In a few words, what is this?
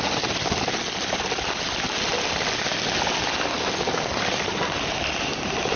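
airsoft gun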